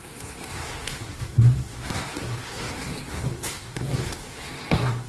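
Soft rustling and handling of a crocheted cotton-cord bag as a needle and cord are pulled through the holes of its support base, with a dull bump about one and a half seconds in.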